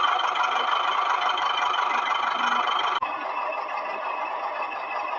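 Small electric motor and plastic gears of a toy construction truck whirring steadily as it drives across sand. The sound cuts off abruptly about three seconds in and carries on slightly quieter.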